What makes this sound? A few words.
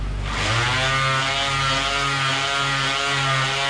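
power sander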